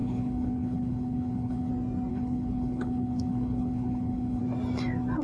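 Steady low electrical hum with faint room noise, and two faint clicks about halfway through. Near the end a brief rustle, and a woman's voice begins.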